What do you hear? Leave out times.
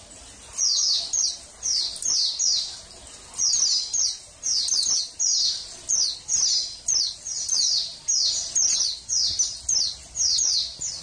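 Female white-eye (pleci) calling.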